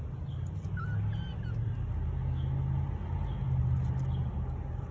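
A low engine drone that swells about a second in and eases off near the end, with faint high chirps about once a second and a short warbling chirp early on.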